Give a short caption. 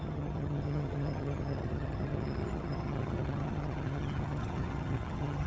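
Road traffic: vehicles passing on a multi-lane street.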